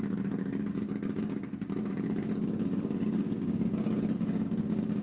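Motorcycle engine running steadily, with a brief dip in level about one and a half seconds in.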